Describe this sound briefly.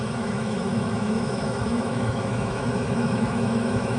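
Handheld butane gas torch burning with a steady hiss as its flame heats a silver ring's shank for soldering.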